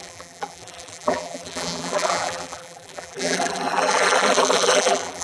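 A Lie-Nielsen router plane's blade shaving the floor of a wooden dado: a click about half a second in, a short scrape, then a longer, louder rasping cut.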